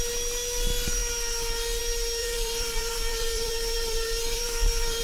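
Small electric palm sander running at a steady speed with a constant whine, its pad sanding the edges of two clamped MDF panels.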